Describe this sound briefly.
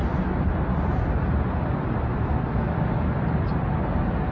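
Steady hum of city traffic, an even wash of noise with no distinct events.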